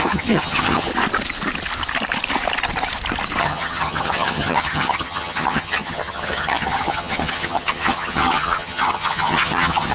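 Red wattle pigs eating watermelon: a dense, irregular run of wet crunching and smacking as they chew the rind and flesh.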